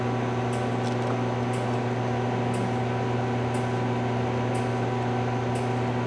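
A/C refrigerant recovery machine running with a steady hum while it evacuates the system's refrigerant, with a faint high tick about once a second.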